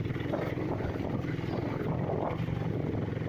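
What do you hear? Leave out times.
Motorcycle engine running steadily while the bike rides over a rough, rutted dirt road.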